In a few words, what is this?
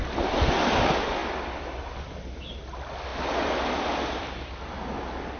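ocean waves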